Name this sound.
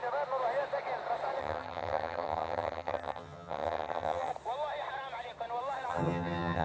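explosion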